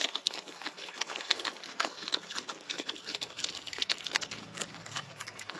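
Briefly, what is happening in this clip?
Kunekune pigs chewing fruit and salad scraps: a steady run of wet crunches and clicks.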